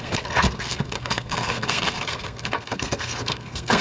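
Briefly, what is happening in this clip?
Hands untwisting wire twist ties and scraping and rubbing against styrofoam packing.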